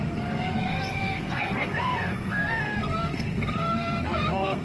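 Birds calling at a distance: a string of pitched, whistled calls that glide and break off, some with short rapid notes, over a faint outdoor background.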